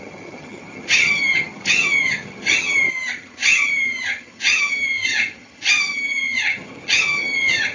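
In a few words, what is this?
cat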